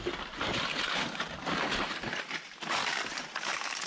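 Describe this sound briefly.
Dry leaves and brittle twigs crackling and snapping as a person climbs over fallen branches and pushes through dry brush, with irregular sharp cracks among the rustling.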